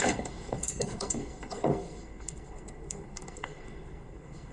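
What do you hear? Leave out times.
Quick metal clicks and taps from a Dupont L1 lighter being handled and worked apart by hand.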